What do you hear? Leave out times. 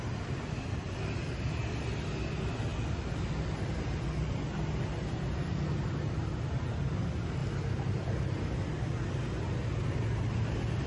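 Steady city street traffic noise: a continuous low hum of passing vehicles.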